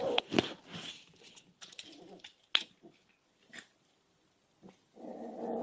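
Puppy making short calls, with sharp knocks and scuffling in the first second and one longer call about five seconds in.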